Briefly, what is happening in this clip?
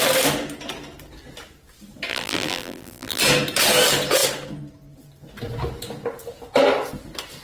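Cordless impact driver running in bursts as it backs the bolts out of an exhaust clamp.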